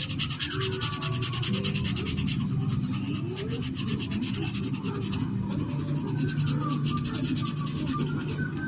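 A marker tip rubbing quickly back and forth on paper as a drawing is coloured in, a fast scratchy scribble with a few brief pauses.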